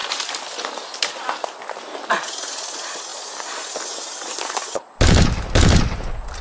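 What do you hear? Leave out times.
Footsteps and brush crackling with scattered twig snaps as people hurry through dry undergrowth.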